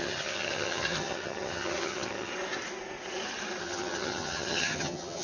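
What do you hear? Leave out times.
Small electric motor and gearbox of a radio-controlled scale crawler whining steadily as it drives, the pitch shifting with the throttle.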